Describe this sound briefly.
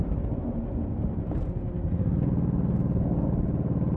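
Honda Shadow 1100's V-twin engine running under way, heard from the bike itself.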